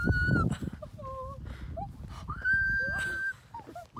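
High-pitched, drawn-out vocal calls from young women's voices: one long call held on a single note at the start, a shorter sliding cry about a second in, and a second long call held for nearly a second about three seconds in.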